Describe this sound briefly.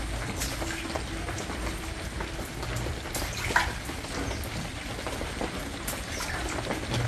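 Water in a large fish tank during feeding: a steady trickling hiss broken by scattered sharp splashes at the surface.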